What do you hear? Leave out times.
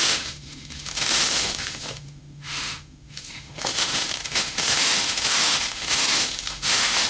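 Thin plastic carry-out bag crinkling and rustling as hands open it, reach in and pull it about.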